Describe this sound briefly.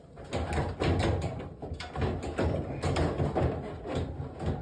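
Knocks, clicks and scraping of plastic and sheet metal as the dryer's front panel is worked onto its hooks by hand.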